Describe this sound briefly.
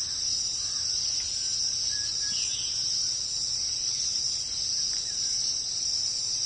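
A steady, high-pitched chorus of insects singing.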